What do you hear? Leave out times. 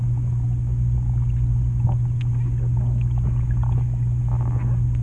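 Underwater ambience: a steady low hum with scattered faint clicks and crackles.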